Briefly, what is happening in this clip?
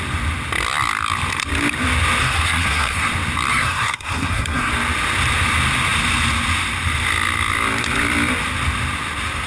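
Motocross dirt bike engine revving up and down as it rides a dirt track, heard close up from the bike itself.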